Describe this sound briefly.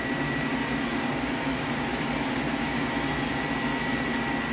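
Heavy-duty Hankook CNC lathe running with a steady hum.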